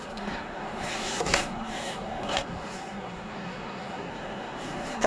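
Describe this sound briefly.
Knife and hands working an onion on a wooden cutting board: a few light, scattered knocks of the blade on the board and rustles of handling, under a faint steady hum.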